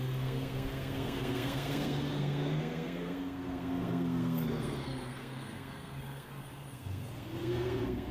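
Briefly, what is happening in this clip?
A red McLaren's twin-turbo V8 pulling away at low revs, its note wavering and rising slightly before fading.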